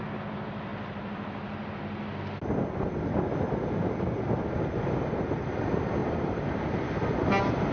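Diesel engine of a semi-truck prime mover driving away. A second, louder prime mover follows, its engine and tyres passing close, and near the end it gives one short horn toot.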